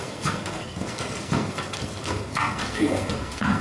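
A horse's hooves clip-clopping in irregular steps on a hard floor as it walks round a stone oil mill, turning the millstone. The loudest step falls near the end.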